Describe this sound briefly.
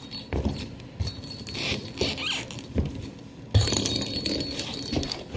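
Feet shuffling on a hardwood floor.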